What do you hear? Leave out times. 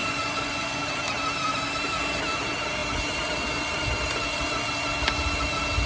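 Electric motor and gearbox of a children's battery-powered ride-on go-kart whining steadily as it drives along, over a low rumble.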